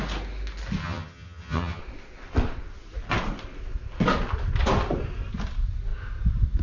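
An old wooden casement window being unlatched and pushed open, with a string of knocks and scrapes, the loudest about four to four and a half seconds in. Before that come a few steps across plaster rubble.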